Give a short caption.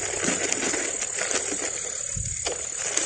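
Insects chirring in one steady high-pitched drone.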